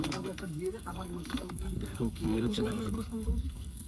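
Voices talking over the steady hiss of water sprayed from a hose onto a rusty boat engine, washing it down.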